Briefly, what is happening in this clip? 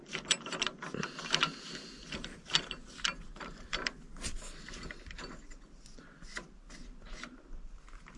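Small hard plastic and metal parts clicking and rattling as a red plastic scale pointer and its black knob are handled and fitted onto a steel sawmill bracket.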